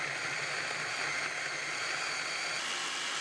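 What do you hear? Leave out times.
Mitochiba CH100 electric food chopper running, its blades grinding shallots, garlic, chilies and spices with oil into a paste. The motor starts suddenly as the top is pressed down and runs at a steady pitch.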